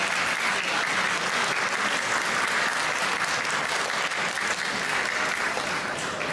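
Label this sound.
audience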